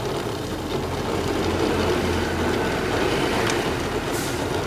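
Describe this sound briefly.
Paper-core labeling machine running.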